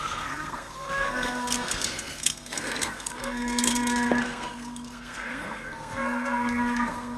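Cattle mooing: several drawn-out calls, the longest and loudest a little past the middle, with scattered clicks in between.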